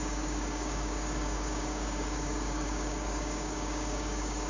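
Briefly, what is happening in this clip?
Loading conveyor machinery running steadily as gravel pours off the chute into a barge's hold, with a constant mechanical drone and hiss.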